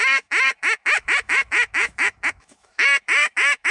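Hand-blown duck call sounding a run of loud quacks, about four a second, that taper off, then a second run starting about three seconds in, calling to ducks circling the decoys.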